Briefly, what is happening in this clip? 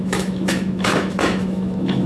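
A deck of oracle cards being shuffled by hand: scattered soft flicks and rustles of the cards.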